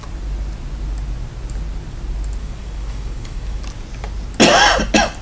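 A person coughing once, briefly, about four and a half seconds in, over a steady low hum.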